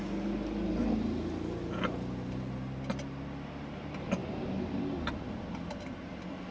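Road vehicles, a pickup truck, a van and a car, driving slowly past one after another, their engines and tyres swelling as each one passes. A few sharp clicks are heard along the way.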